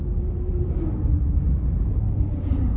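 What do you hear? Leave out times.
Cabin noise of a car driving at highway speed: a steady low road rumble.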